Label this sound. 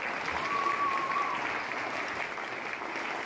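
applause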